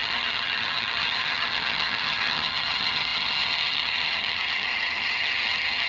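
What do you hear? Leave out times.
HO-scale model diesel locomotives running on the layout: a steady mechanical hum and whirr that holds without a break.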